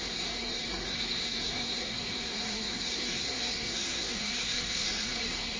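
Steady electrical hum with a faint, even sizzle of eggs frying in butter on a flat-top griddle.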